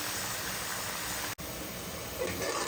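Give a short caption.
Pieces of dough deep-frying in oil with a steady sizzle.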